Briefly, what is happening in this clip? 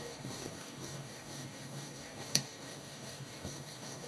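Jeweler's saw with a fine blade working back and forth, rasping a slot into the head of a small screw held in a vise.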